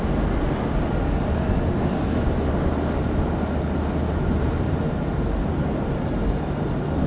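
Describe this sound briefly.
Diesel locomotive running as it hauls a ballast hopper work train over elevated track switches, with a steady engine drone that rises and falls in pitch and light clicking from the wheels over the rails.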